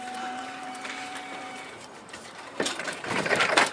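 Forklift motor whining steadily, stopping about two seconds in. Near the end comes about a second of loud rattling and clattering from the forklift and the table on its forks.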